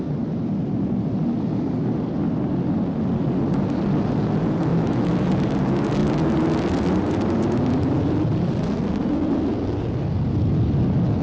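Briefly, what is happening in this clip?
Panavia Tornado's twin RB199 turbofans at full afterburner on the takeoff roll.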